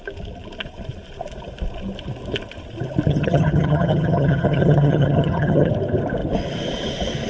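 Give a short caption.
Scuba diver breathing underwater through a regulator: four short hissing inhalations through the demand valve, with long bursts of bubbling exhaust between them.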